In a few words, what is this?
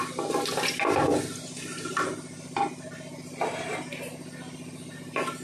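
spatula stirring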